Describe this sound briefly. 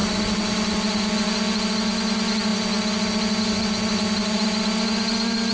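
Multirotor drone's electric motors and propellers buzzing steadily, heard from the onboard camera, with a thin high whine above the hum.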